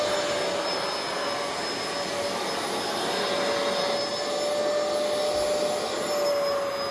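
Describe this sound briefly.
Vax Platinum Power Max upright carpet washer's motor running steadily, with a constant whine over a rushing suction noise.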